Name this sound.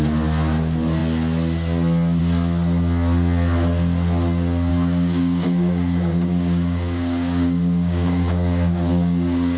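orbital sander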